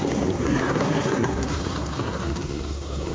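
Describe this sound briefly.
Aerosol can of expanding urethane foam being sprayed into a gap.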